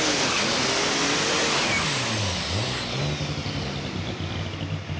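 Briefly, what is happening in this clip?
Pulling tractor's turbocharged engine making a pull: it idles.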